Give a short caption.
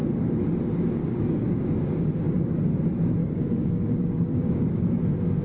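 Steady drone of an Airbus A320 idling on the ground, heard from inside the passenger cabin, with a constant low hum.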